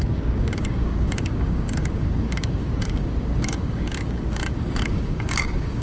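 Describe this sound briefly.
Moving along a wooden boardwalk.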